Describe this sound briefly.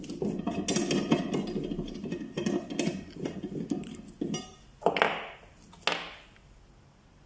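Stainless steel dent-repair tap heads and push rod clinking and rattling against each other and the table as they are picked up and set down.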